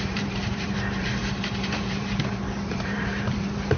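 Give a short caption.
A blending brush rubbing ink through a stencil mask onto cardstock.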